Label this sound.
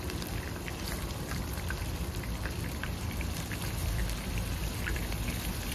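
frying food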